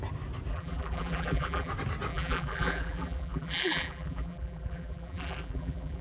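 A short, breathy exhale close to the microphone, like a quiet laugh through the nose, about three seconds in, with a smaller puff of breath near the end. Faint rustling and light ticking come just before it.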